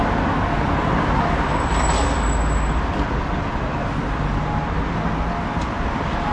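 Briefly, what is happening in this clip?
City road traffic.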